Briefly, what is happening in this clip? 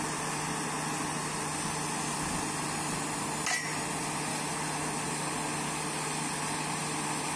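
Exploration drill rig running steadily, a constant engine drone with a steady hum.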